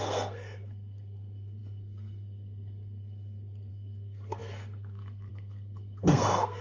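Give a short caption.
A man grunting and blowing out hard as he strains to tear a deck of playing cards in half by hand.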